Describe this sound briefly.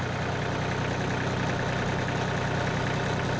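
Massey Ferguson compact tractor's diesel engine running steadily.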